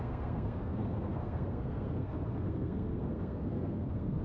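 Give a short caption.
Steady wind rush and road noise from a car driving at speed, heard through a camera microphone mounted on the outside of the car.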